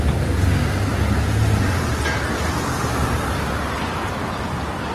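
Street traffic: the low rumble of a passing vehicle that slowly fades away, over steady city road noise.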